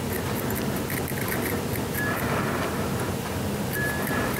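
Felt-tip marker being drawn on a steel M5 tap held in the fingers: faint small clicks and scratches, with a thin high squeak briefly about two seconds in and again near the end.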